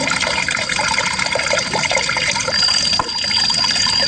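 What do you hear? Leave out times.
Water running and splashing steadily, with a few sharp knocks and a steady high thin tone behind it.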